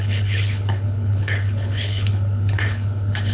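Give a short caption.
Kitchen knife slicing raw chicken breast on a wooden cutting board: soft cutting and scraping, with a few sharp knocks of the blade on the board. A steady low hum runs underneath.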